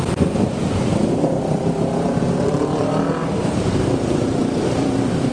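Road traffic running steadily, with one motor vehicle's engine passing close and its note rising about one and a half seconds in.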